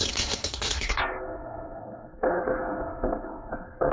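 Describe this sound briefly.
Wood bonfire crackling and popping.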